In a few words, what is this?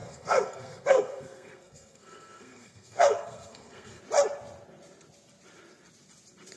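dog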